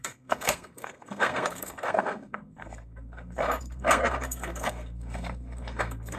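Keys jangling on a ring while a cross-shaped key is pushed into a garage lock's cylinder and turned, with metallic clicks and rattles from the lock and a low rumble in the middle as its bolts slide. The lock is working normally.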